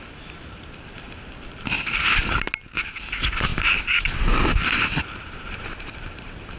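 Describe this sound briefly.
GT Aggressor mountain bike rolling along a paved road: scratchy rattles and clicks from the bike.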